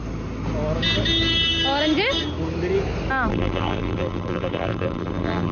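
A vehicle horn sounds once, a steady blare of a little over a second, over the low rumble of road traffic.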